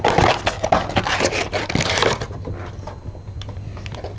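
Hands handling cardboard trading-card boxes and wrapped card packs: a quick run of rustles, crinkles and taps for about two seconds, then only a few faint clicks.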